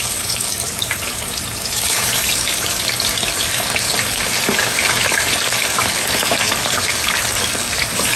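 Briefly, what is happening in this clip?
Unbreaded chicken wings deep-frying in hot oil.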